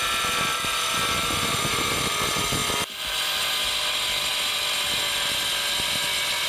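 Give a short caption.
Angle grinder with a tile-cutting disc cutting through ceramic wall tile: a loud, steady high-pitched whine over the rasp of the disc in the tile. It breaks off briefly a few times and resumes.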